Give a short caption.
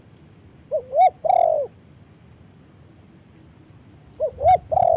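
Spotted dove cooing.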